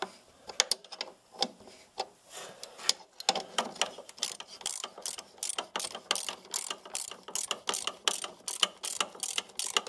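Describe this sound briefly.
Hand socket ratchet clicking as the track adjuster bolts on a Polaris snowmobile's rear suspension are backed off to take the tension off the track. First come scattered metal clinks and knocks.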